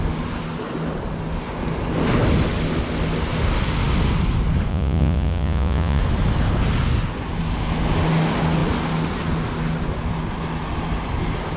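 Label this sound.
ocean waves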